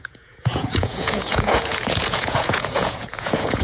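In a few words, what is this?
paper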